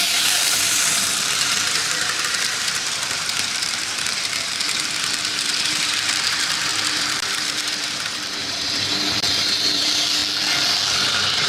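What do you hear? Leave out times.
Märklin H0 model trains running on tinplate M track: a steady rolling rattle of metal wheels on the metal rails with a faint electric-motor hum underneath.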